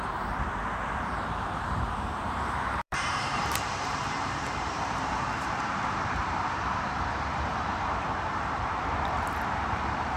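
Steady rumble of distant road traffic, with the audio cutting out completely for a moment about two and a half seconds in.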